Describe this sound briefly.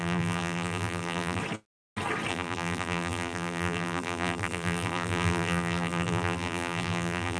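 Egg curry gravy simmering in a pan on a gas stove, a steady soft bubbling and crackling with a low hum underneath.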